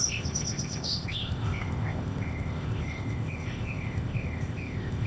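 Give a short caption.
Small songbirds singing.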